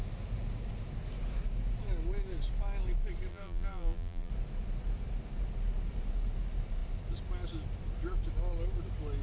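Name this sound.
wind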